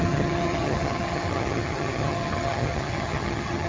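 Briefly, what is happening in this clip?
Shelled corn pouring out through the bottom hopper of a semi grain trailer into the unloading pit: a steady rush of kernels over a constant machinery hum.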